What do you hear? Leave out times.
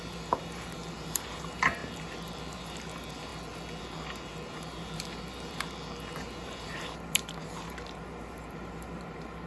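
Adobo sauce boiling in a covered pan as it reduces, with a few sharp clicks of cookware.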